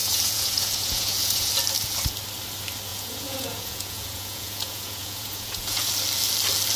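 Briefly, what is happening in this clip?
Sliced onions sizzling as they fry in hot oil in a pan, stirred with a spatula.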